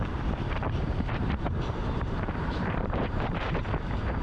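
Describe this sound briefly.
Heavy wind buffeting the microphone of a camera riding on a moving electric scooter: a steady, loud rumble broken by constant irregular gusts.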